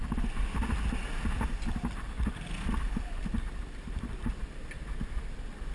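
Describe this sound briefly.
Wind noise on a bicycle-mounted GoPro camera while riding, with irregular small knocks and rattles from the bike on the road surface.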